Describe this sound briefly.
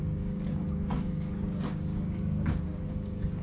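A sail yacht's engine running at a steady drone, with irregular light clicks and knocks scattered over it.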